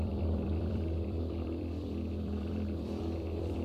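A steady low hum, an unchanging drone with fainter steady tones above it.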